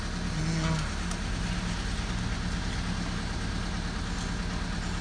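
Volkswagen Golf 6's 2.0 TDI four-cylinder diesel engine idling steadily seconds after a cold start in about minus nine degrees, heard from inside the cabin.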